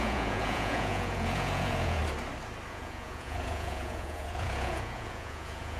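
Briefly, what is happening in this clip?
Propane forklift engine running as the forklift drives and maneuvers, its pitch rising and falling several times as it revs.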